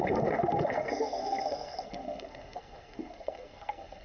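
A scuba diver's exhaled bubbles crackling and gurgling out of the regulator, loudest at the start and dying away over the first two seconds. A faint high hiss follows about a second in.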